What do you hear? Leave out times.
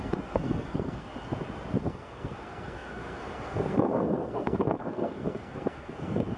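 Wind buffeting the microphone in uneven gusts.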